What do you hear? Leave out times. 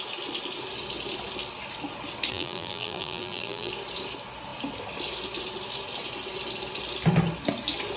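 Bathroom sink tap running steadily while hands splash water onto a face to rinse off a scrub.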